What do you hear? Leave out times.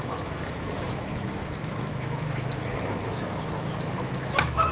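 Chickens clucking in the background of an outdoor ambience.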